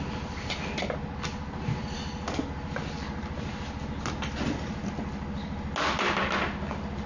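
Small taps and knocks of hard objects being handled and set down on a wooden work table, with a short clatter of several sharp knocks about five and a half seconds in.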